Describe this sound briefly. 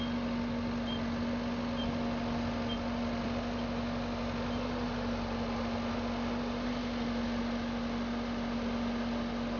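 Tractor diesel engine running steadily under load while pulling a seed drill through the field.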